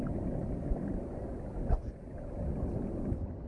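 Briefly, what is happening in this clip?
Muffled low rumble of water and tank machinery heard through a camera's waterproof housing underwater, with a few soft knocks.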